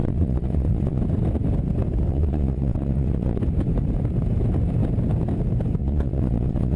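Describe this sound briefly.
Indian motorcycle cruising at a steady road speed: a continuous low engine drone mixed with heavy wind rush on the microphone.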